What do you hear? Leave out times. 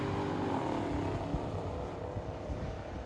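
Two stock muscle cars' V8 engines at full throttle, racing side by side down a drag strip.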